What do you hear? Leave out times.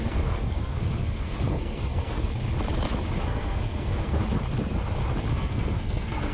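Wind rushing over the microphone of a mountain biker's camera while riding a rough trail, with scattered knocks and rattles from the bike.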